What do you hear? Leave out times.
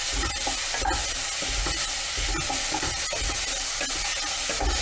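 Chopped red onions sizzling in hot oil in a metal pan while being stirred and sautéed with a wooden spatula, which scrapes and knocks against the pan over and over.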